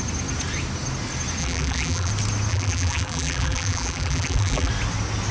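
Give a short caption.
Empty plastic flower pots knocking and clacking as they are lifted and stacked into one another.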